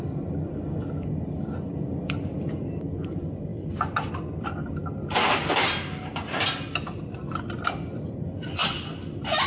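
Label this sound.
metalworking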